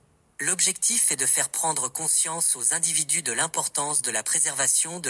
Soundscapes > Nature
Capsule Sonore
2-minutes long sound capsule about Calanques National Park.
nature, park, Sound